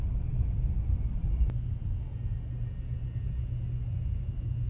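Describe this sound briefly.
Steady low rumble inside the passenger car of a Taiwan High Speed Rail train running at speed.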